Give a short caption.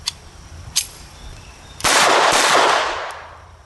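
Bersa Thunder .22 LR pistol: scattered small metallic clicks as it is handled.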